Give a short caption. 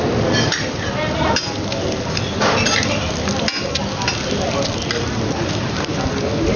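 Roti and eggs sizzling as they fry in oil on a large flat griddle, with scattered sharp clicks throughout.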